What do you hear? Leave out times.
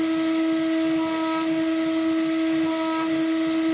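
Milling machine with a large face-milling cutter cutting metal.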